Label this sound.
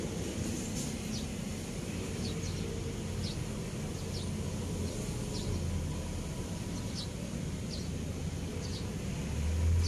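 road traffic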